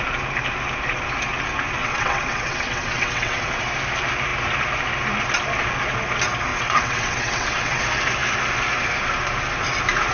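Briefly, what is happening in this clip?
Bakasi eels with chilies, garlic and onion sizzling as they fry in a pan, stirred with a spatula that clicks and scrapes against the pan.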